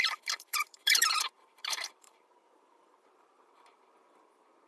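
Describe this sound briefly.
Makeup handling close to the microphone.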